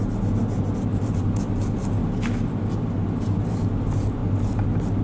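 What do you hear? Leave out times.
Hand nail file rasping back and forth over fingernails in quick strokes, in runs that stop and start: cured polygel nails being filed into shape. A steady low hum runs underneath.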